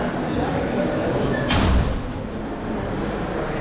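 A single loud thud about two seconds in, over steady room noise.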